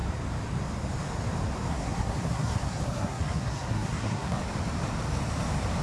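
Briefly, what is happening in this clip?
Ocean surf breaking and washing over a boulder beach in a steady rush, with wind rumbling on the microphone.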